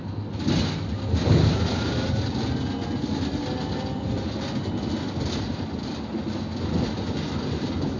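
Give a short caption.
Inside a moving electric city bus: steady road and running noise with rattles and knocks.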